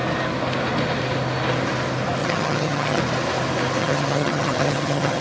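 Steady low drone of a running motor, unchanging throughout, under an even rush of outdoor noise.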